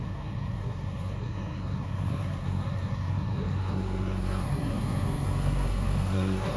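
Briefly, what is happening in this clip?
JCB 3DX backhoe loader's diesel engine running steadily under load, getting gradually louder as the backhoe arm swings a bucket of mud over to the tractor trolley.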